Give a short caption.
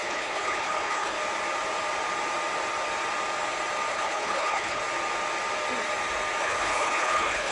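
Handheld hair dryer with a diffuser attachment running, a steady rush of air over a motor whine.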